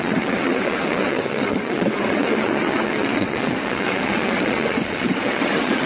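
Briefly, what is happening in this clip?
5-inch gauge miniature steam locomotive and riding car running steadily along a raised track: a continuous rapid clatter of small wheels on the rails with the engine's running noise.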